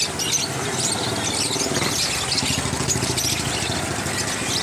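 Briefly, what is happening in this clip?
A flock of caged budgerigars chattering, with many quick, high chirps overlapping throughout.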